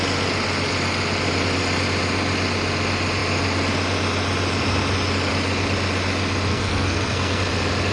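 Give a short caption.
Engine of a PQRS track-relaying machine running steadily as it lifts a row of concrete sleepers: a constant low hum under an even hiss.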